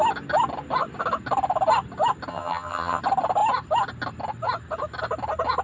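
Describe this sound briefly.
White-breasted waterhens calling: an unbroken run of rapid, harsh, repeated croaking calls.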